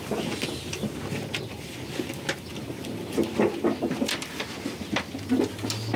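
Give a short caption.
Scattered light knocks and rustles of things being handled.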